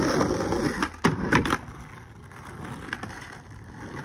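Skateboard wheels rolling on asphalt, with a few sharp clacks of the board between about one and two seconds in; the rolling then goes on more quietly.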